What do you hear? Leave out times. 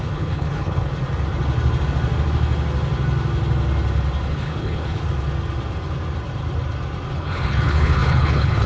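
Interior noise of a DAF SB4000 Jonckheere bus under way, heard from a passenger seat: a steady low diesel engine and drivetrain rumble.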